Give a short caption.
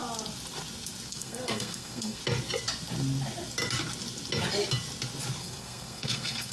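Lumpia frying in shallow oil in a stainless steel skillet, sizzling, while metal tongs click and scrape against the pan as the rolls are turned over, with sharp clicks scattered throughout.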